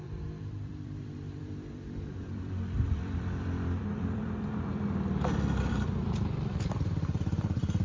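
The 125cc engine of a gas-converted golf cart running as the cart drives up and past, getting louder as it nears, with a few sharp rattling clicks about halfway through.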